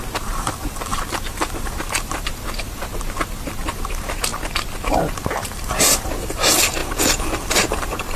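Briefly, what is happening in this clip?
Close-miked eating: a person biting and chewing food.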